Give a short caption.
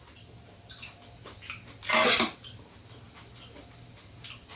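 Metal spoon and chopsticks clinking and scraping against bowls and containers during a meal, in scattered short clicks.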